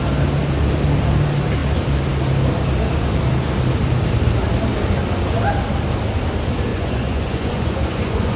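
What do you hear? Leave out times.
Steady hiss of a large indoor badminton hall's ambience, with a low hum underneath and a few sharp clicks of rackets striking a shuttlecock.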